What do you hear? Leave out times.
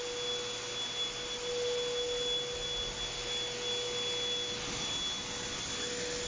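Air blower running steadily, blowing dust off a wall before painting: a constant rush of air over a steady motor whine.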